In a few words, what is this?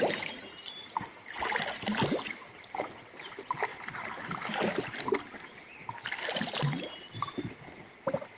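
paddle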